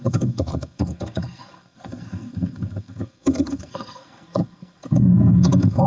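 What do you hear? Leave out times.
Computer keyboard being typed on: a run of quick, irregular key clicks.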